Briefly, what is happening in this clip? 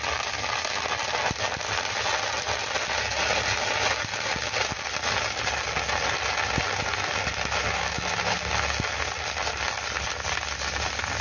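Water lily seeds popping in a hot metal wok as they are stirred: a dense, steady crackle of many small pops.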